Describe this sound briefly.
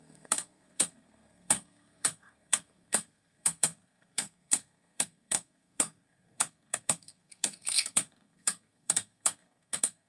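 Two Beyblade Burst spinning tops colliding in a plastic stadium.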